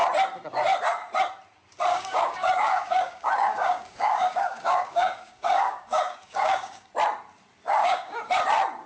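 Small white dog barking over and over in quick runs of sharp barks, pausing briefly twice.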